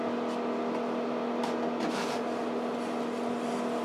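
A wide steel drywall taping knife scrapes joint compound across the wall in a few faint strokes, about two seconds in. Under it runs a steady low hum.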